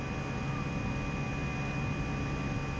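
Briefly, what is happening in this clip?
Steady airflow rush inside a glider cockpit in flight, with steady tones running through it.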